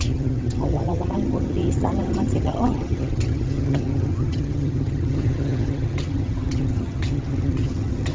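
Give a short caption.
Steady low rumble of wind buffeting a phone's microphone outdoors, with frequent faint crackling clicks.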